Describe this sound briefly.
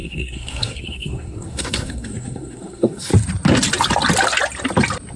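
A large eel-like fish splashing and slapping about in the shallow water of a boat's hold.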